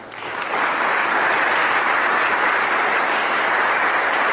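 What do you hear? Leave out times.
Audience applauding.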